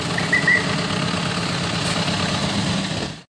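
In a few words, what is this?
car engine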